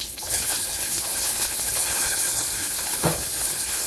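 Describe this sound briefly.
Chopped onion and garlic sizzling in hot oil in a small saucepan as a spatula stirs them, with a few sharp knocks against the pan.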